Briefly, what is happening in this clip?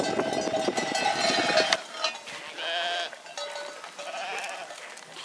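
Many bells worn by a moving flock of sheep and goats ringing and clanking together in a dense, continuous jangle.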